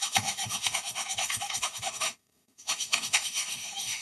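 A brush scrubbing a liquid-damaged laptop motherboard, making rapid scratchy strokes to clean off the residue. The strokes stop briefly a little over two seconds in, then start again.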